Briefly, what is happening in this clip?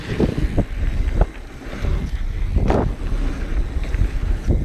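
Wind buffeting the microphone and knobby mountain bike tyres rolling fast over a dirt trail, with the bike rattling and knocking over bumps.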